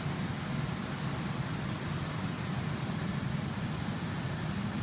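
Stone honing machine running on a basalt slab: a steady low hum with a hiss over it as the abrasive roller works the slab's surface.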